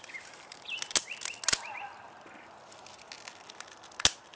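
Three sharp clicks or snaps from hands working at a small concrete-block rocket stove while its tinder is being lit: one about a second in, another half a second later, and a third near the end. Short bird chirps come in between the first two.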